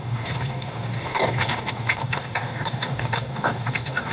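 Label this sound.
chewing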